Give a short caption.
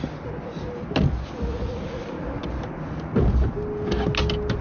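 A few sharp knocks and thuds on a plastic kayak as a landed halibut and fishing gear are handled, over a steady hiss.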